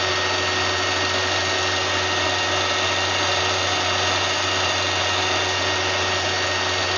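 Steady low buzzing hum with an even hiss, unchanging throughout: background noise of the narration recording, with no sound from the silent film itself.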